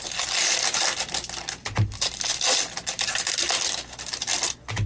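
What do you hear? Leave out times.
2022 Panini Optic football trading-card packs being torn open, the wrappers crinkling.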